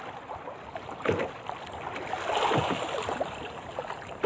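Choppy water lapping and slapping against a small wooden outrigger canoe, with a sharp knock against the hull about a second in and a louder wash of water about halfway through.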